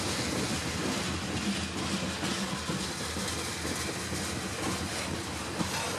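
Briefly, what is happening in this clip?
Covered hopper cars of a freight grain train rolling past close by.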